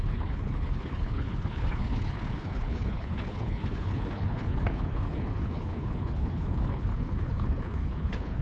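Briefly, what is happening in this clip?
Steady outdoor street ambience: a low rumble of distant road traffic with an even background hiss.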